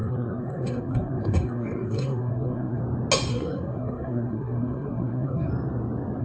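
Tableware clinking over a steady restaurant hum: a few light clicks of a fork on a plate and one sharp, ringing clink about three seconds in as the syrup pitcher is picked up.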